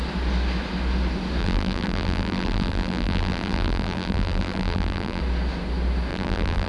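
2M62 twin-section diesel locomotive's 14D40 two-stroke V12 engines pulling a loaded coal train: a deep drone throbbing evenly about twice a second, over a steady rumble from the train.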